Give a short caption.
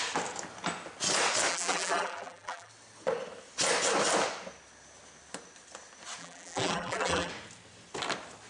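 The Nissan Titan's hard-plastic engine appearance cover being unfastened and worked off by hand.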